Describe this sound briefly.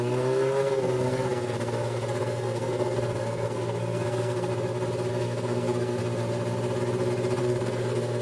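Brabham BT52's BMW M12/13 1.5-litre turbocharged inline-four Formula One engine idling steadily after fire-up.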